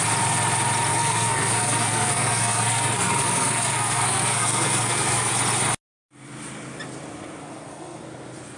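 Steady engine and road noise recorded on board a moving vehicle, loud, with a low hum underneath. It cuts off abruptly about six seconds in and gives way to a much quieter steady background hum.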